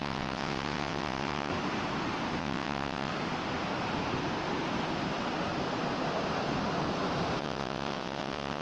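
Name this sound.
stream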